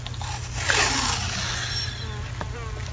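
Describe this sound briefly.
Washi tape being pulled off its roll and pressed down onto paper.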